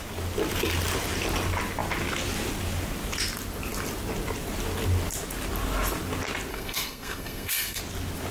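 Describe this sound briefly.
Close-miked eating of a ripe mango: biting into the skin and chewing the soft, juicy flesh, with many sharp, wet mouth clicks at irregular intervals.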